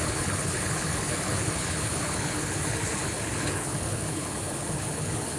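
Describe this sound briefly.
Carrier Infinity 80 two-stage natural-gas furnace running in high-stage heat: a steady low rumble and rush of air from the lit burners and the variable-speed ECM blower.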